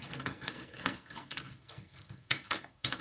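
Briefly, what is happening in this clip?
Screwdriver working a screw out of the cassette-loader cover of an opened Shivaki VCR: a run of small, irregular clicks and ticks of metal and plastic.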